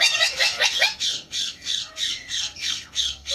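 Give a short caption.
Indian ringneck parakeet calling.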